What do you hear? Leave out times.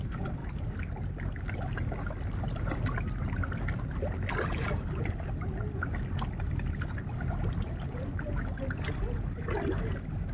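Outdoor background ambience: a steady low rumble, likely wind on the microphone, with a few faint short ticks and knocks.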